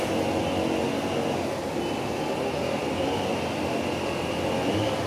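Steady machine-like background hum with no distinct events, and a thin high whine that fades out for a while and comes back.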